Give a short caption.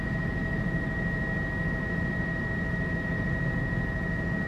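Helicopter cabin noise in steady cruise flight, heard inside the cabin: a constant engine and rotor drone with a steady high whine over it.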